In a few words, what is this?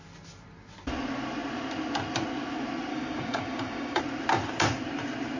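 metal tray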